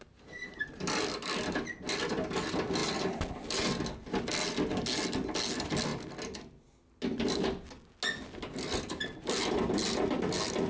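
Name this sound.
ratchet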